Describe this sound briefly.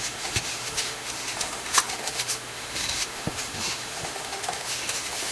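Thick coloured drawing paper being creased, pinched and shaped by hand into an origami pig: irregular small crackles, crinkles and rubbing, over a faint steady low hum.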